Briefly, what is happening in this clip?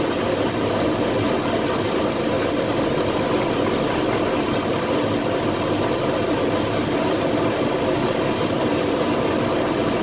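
Steady running hum of a double-boiler soap cooker heating a pot of hot-process soap.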